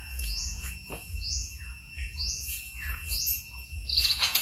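A bird repeating a short rising chirp about once a second, over a steady high insect drone, with a brief louder high sound near the end.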